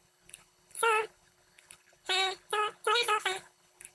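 Sped-up speech from fast-forwarded playback: a voice turned into a handful of short, squeaky, high-pitched syllables with quiet gaps between them, over a faint steady hum.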